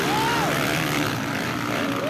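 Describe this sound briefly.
Several motocross dirt bikes running hard at race speed, a loud, dense engine roar.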